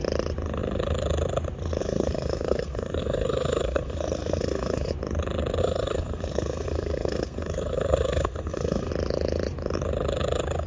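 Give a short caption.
A small domestic cat purring loudly and continuously, the purr swelling and easing in a steady rhythm with each breath.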